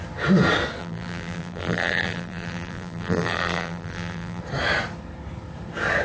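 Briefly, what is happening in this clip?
A man breathing hard from exertion during a dumbbell set.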